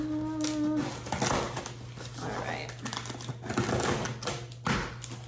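A cardboard shipping box being opened: a knife slitting the packing tape and the flaps pulled apart, with scratchy cutting and tearing and a few sharp clicks and taps, the loudest about four and a half seconds in. A short hummed note sounds near the start.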